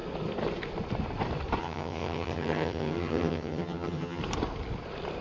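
Trek mountain bike rolling down a rough dirt singletrack, with tyre rumble and frequent small rattles and knocks from the bike over bumps. Steady wind noise on the microphone runs under it.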